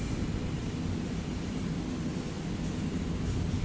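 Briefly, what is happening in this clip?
A steady low rumble of background room noise, with no distinct events.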